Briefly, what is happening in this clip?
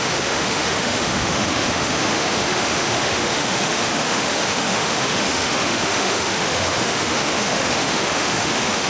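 Steady, even rushing hiss like heavy falling water, with no separate bangs or rumbles.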